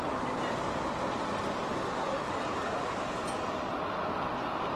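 Walt Disney World monorail moving along its elevated beam: a steady rush of travel noise.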